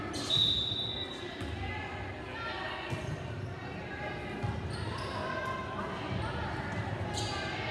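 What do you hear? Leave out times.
Volleyball match sounds in a reverberant gym: players and spectators talking and calling out, with a few sharp ball strikes.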